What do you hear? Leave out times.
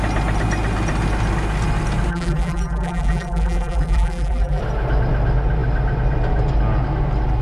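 John Deere 5820 tractor's diesel engine running steadily while driving across a field, heard from inside the cab, with a continuous light rattle over the engine sound.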